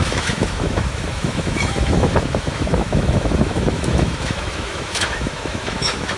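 Diesel engine of a Caterpillar 324D tracked excavator running under load as it works a pile of demolition rubble, with scattered knocks and clatter of brick and debris, and wind buffeting the microphone.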